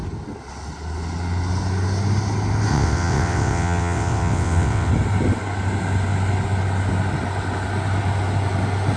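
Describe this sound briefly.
Heavy diesel machinery engine running under load.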